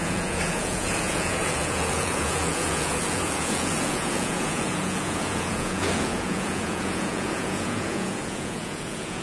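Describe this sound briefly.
Loud, steady rushing noise inside a road tunnel.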